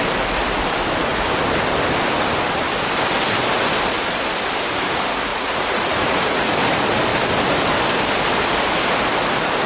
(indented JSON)
{
  "title": "Shimen, New Taipei City - The sound of the waves",
  "date": "2012-06-25 14:01:00",
  "latitude": "25.29",
  "longitude": "121.54",
  "timezone": "Asia/Taipei"
}